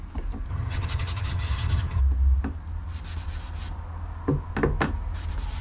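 Craft sponge being rubbed and dabbed over cardstock in quick repeated strokes, applying ink through a mask: a soft, dense scratchy rubbing.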